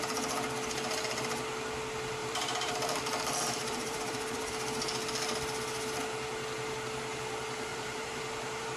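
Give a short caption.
Wood lathe running while a hand-held turning tool scrapes the spinning hackberry-and-epoxy-resin workpiece, trimming off overflowed epoxy.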